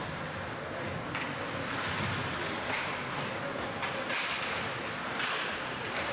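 Ice hockey play in a rink: skate blades scraping and hissing on the ice in short strokes over steady arena noise.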